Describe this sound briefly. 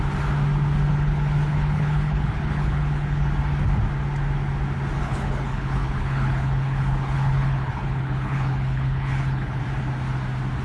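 Engine and road noise inside a moving Audi A6's cabin. A steady low engine drone sits over tyre and wind noise and drops slightly in pitch as the car slows.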